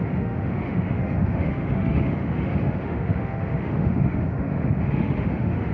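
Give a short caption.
Motorcycle riding at speed: a steady rush of wind on the rider's microphone, with the engine running underneath.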